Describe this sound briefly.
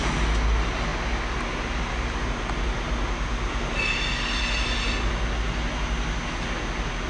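An ICE-T high-speed train at a platform.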